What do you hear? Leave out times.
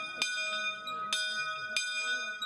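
Single Fratelli Barigozzi church bell tuned to E-flat, swinging in its belfry and rung 'a distesa'.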